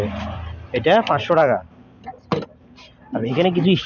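Small handheld electric air blower's motor whirring, then running down and fading out within about the first second, with a man talking over it. A single click about two and a half seconds in.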